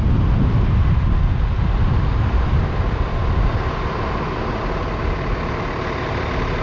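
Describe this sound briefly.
Road traffic heard from a roof-mounted camera on a car.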